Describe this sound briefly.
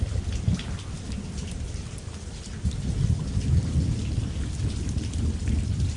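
Steady heavy rain with thunder rumbling low, swelling several times.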